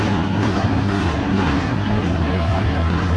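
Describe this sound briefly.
A pack of dirt-track modified race cars running together, their V8 engines blending into one loud, steady drone.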